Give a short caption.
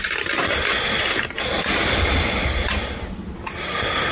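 Runs of quick, sharp small clicks and taps, like handling noise, over a faint hiss.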